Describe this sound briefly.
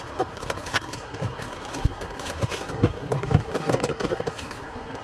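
Cardboard drink cartons being handled and stacked, giving irregular light knocks and taps, over a steady mechanical hum.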